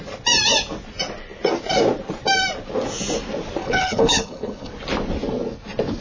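Chihuahua puppy giving short, high-pitched squeaks several times during rough play, the clearest about half a second in, at the midpoint and twice near the two-thirds mark.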